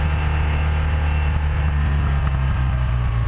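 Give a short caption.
1984 BMW R100RS's air-cooled flat-twin engine running under way, its note climbing and falling several times as the throttle is opened and closed through the bends.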